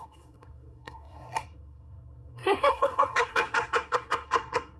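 A woman's rapid high-pitched laugh, about fifteen short bursts in two seconds, after a single click.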